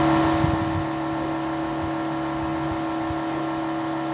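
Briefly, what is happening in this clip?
Pressure washer running, its motor and pump giving a steady high hum while the wand sprays water onto a metal grate.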